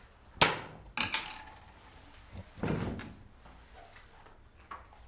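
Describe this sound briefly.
Furniture and handling sounds.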